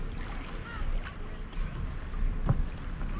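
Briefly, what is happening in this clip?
Water splashing and lapping around a camera held at the surface by a swimmer, with small drips and splashes from the strokes over a low rumble of water on the microphone.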